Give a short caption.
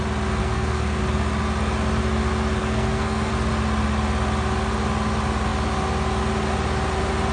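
Diesel engines of a Massey Ferguson 385 and a Ford 3610 tractor running steadily under load while they pull a heavily loaded trolley in tandem.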